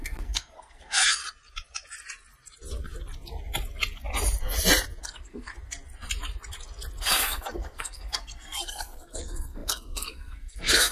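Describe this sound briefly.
Two people eating Maggi noodles straight from their plates with their mouths, no hands: wet chewing and slurping, with several louder slurping bursts spread through.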